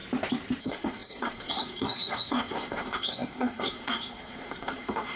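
Stone pestle knocking and grinding in a stone mortar (Indonesian cobek and ulekan), crushing chilies and shallots in a quick, uneven run of knocks, a few a second, the loudest about four seconds in. Small birds chirp in short high notes in the background.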